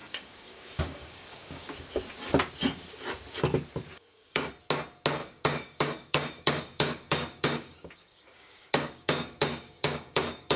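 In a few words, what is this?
hammer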